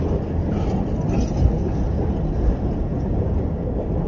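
A long train of empty railway tank wagons rolling slowly past: a steady low rumble of wheels on rail, with a couple of faint knocks.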